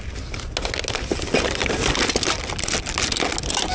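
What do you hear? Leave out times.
A plastic bag stuffed with empty plastic bottles and cans crinkling and crackling as it is handled and strapped down onto a motorcycle's rear rack.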